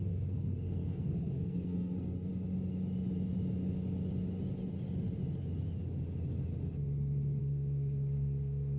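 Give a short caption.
Motorcycle engine running steadily on the move, with a continuous rush of wind and road noise.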